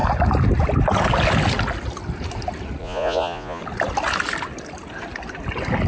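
Paddle strokes and water splashing and lapping around a stand-up paddleboard gliding through shallow water, coming in about three surges.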